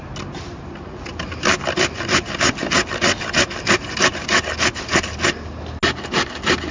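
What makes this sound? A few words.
rasping strokes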